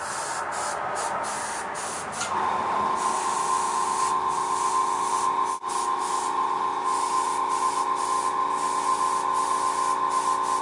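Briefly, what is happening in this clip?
Airbrush spraying paint with a steady hiss.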